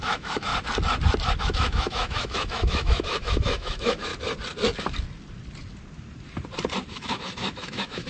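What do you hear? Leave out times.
Wooden-frame bucksaw cutting through a fallen branch in quick back-and-forth strokes. It runs in four bouts, with short pauses between them; the third bout is the longest.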